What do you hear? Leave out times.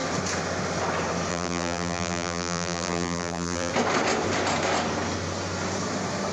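SANY SY210 hydraulic excavator working in broken rock: its diesel engine drones steadily under load while the bucket scrapes, knocks and crunches through loose stone, giving repeated short cracks and thuds over the engine.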